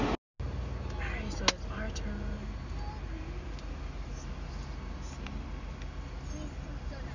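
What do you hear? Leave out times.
Steady low rumble and hum of a car, heard from inside its cabin, with voices at times.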